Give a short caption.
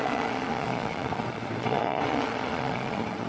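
Bentley Continental GT exhaust: the engine is blipped up and down several times in quick revs.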